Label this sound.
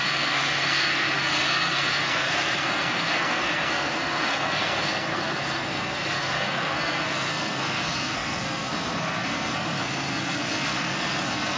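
jet engine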